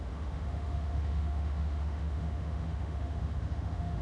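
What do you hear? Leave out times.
Diesel freight locomotive approaching slowly, its engine rumbling steadily and growing gradually louder, with a steady whine over the rumble.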